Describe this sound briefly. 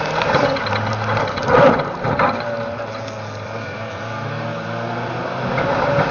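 In-cabin sound of an autocross car racing on dirt: the engine revs rise and fall through the gears, under a constant rattle and banging of the body and roll cage over the rough track.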